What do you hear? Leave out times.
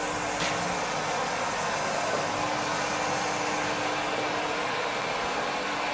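Vacuum cleaner running steadily: a constant airy whir with a steady hum of even pitch.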